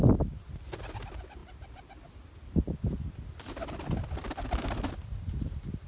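Domestic pigeons cooing at close range, with two bursts of hissy rustling about a second in and again around four seconds in.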